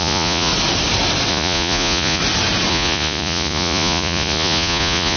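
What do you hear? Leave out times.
CNC plasma cutter cutting through sheet steel: a steady hiss with a faint tone that wavers slowly in pitch.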